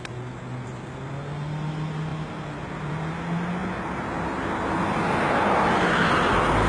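Road traffic and a passing freight train blending into a steady rumble, with a low engine hum shifting in pitch. The noise grows louder and is loudest near the end, where a car passes close by.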